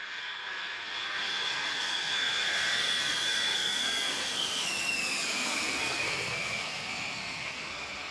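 Four-engine jet airliner taking off: a rushing jet noise with a high whine that swells, then drops in pitch about four and a half to five and a half seconds in as the plane goes past.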